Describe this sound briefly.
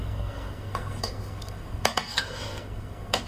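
Close-miked chewing and mouth sounds of two people eating rice and curry by hand.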